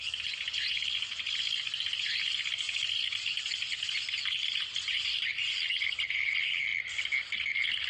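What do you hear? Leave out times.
Swiftlet calls: a dense, unbroken twittering chatter, the lure call (suara pikat) used to draw swiftlets to a nesting house.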